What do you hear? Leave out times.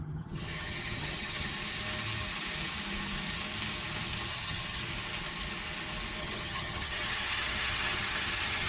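Sliced ham sizzling as it fries in a nonstick frying pan.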